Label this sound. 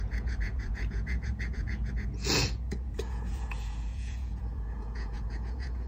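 scratch-off ticket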